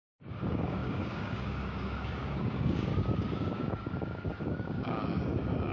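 Busy city street traffic, led by a passing bus's engine running, with a faint high whine that rises slowly for a few seconds and stops near the end.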